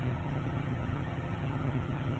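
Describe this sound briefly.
A steady low hum under a faint, even hiss, with no distinct event: background room tone.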